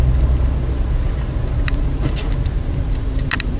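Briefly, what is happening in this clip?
Steady low rumble of engine and road noise inside a moving car's cabin, picked up by a dashcam.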